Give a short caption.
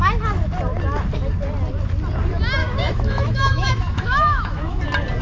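Young children's voices shouting and calling out in several bursts, over a steady low hum.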